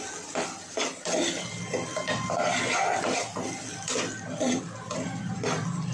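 A spatula stirring diced onions and green chillies in a non-stick pot, scraping and knocking against the pot in irregular strokes.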